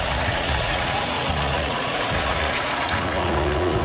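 Immersion blender running steadily, its motor and blade whirring as it purées vegetable soup in a steel pot.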